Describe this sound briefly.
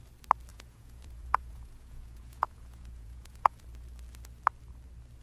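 Test-tone frequency sweep from a vinyl LP.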